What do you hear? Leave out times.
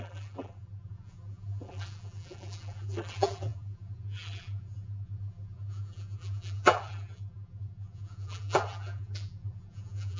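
Kitchen knife slicing a courgette on a wooden chopping board.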